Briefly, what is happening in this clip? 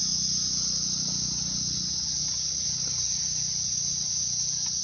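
Steady, high-pitched drone of an insect chorus, unbroken throughout, over a low steady rumble.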